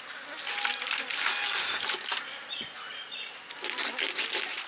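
A kitchen knife sawing deep scoring cuts through the scaled skin of a whole Asian sea bass (barramundi), the hard scales crackling and clicking under the blade. The clicks thin out a little past halfway, then come thick and fast again near the end.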